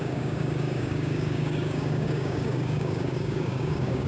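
A steady low rumble of a running vehicle engine, with faint high pips repeating about every half second.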